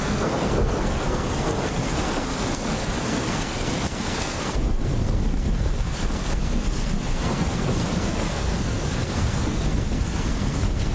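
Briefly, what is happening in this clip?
Heavy rain falling steadily in a thunderstorm.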